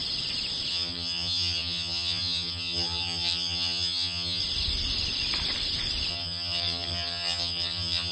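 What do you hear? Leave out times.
Forest ambience: a steady, high insect chorus with a fine pulsing buzz, with a few faint, short bird calls now and then.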